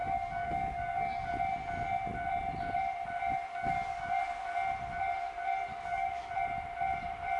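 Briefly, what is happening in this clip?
Railway level-crossing alarm ringing on and on with a steady, pulsing tone over a low rumble.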